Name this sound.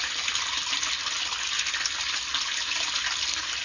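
running water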